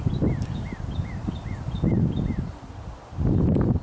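A bird calling in a quick series of short, arched chirps, about four a second for some two seconds, over uneven low rumble of wind on the microphone.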